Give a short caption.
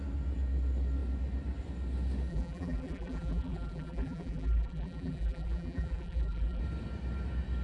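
Railroad crossing bells ringing steadily as a Union Pacific EMD GP60 diesel locomotive approaches with a rising rumble.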